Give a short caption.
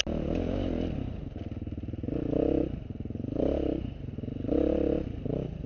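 Off-road motorcycle being ridden, its engine revs rising and falling again and again with the throttle and gear changes.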